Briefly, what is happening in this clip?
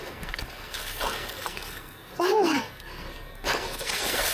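Water splashing and sloshing against the boat's side as a hooked fish thrashes at the surface and is gaffed.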